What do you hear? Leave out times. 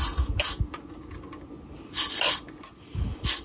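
Electric motor and gears of an RC4WD 1/24 Trail Finder 2 mini crawler whining with its wheels spinning free in the air.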